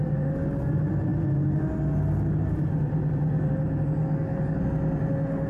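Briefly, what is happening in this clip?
City bus heard from inside the passenger cabin: its engine idles with a steady hum while standing.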